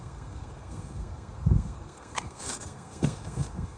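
Light handling sounds: a few dull thumps, the loudest a little under two seconds in, and faint clicks as a plastic laser module and its power cord are turned over in the hands.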